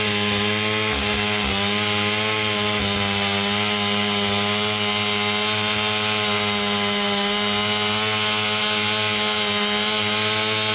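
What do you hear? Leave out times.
Stihl MS 661 C-M two-stroke chainsaw, starting abruptly after a quieter opening and running unevenly at low revs.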